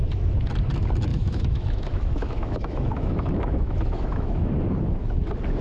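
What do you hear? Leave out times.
Strong wind buffeting the microphone, a loud steady rumble, with scattered light knocks and rustles as a fishing net with floats is hauled in over the boat's side.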